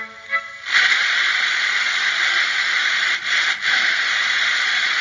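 Blaupunkt Mannheim car radio being tuned between stations: a station's sound fades out, and about half a second in gives way to a steady loud hiss of static, with two brief dips near the middle.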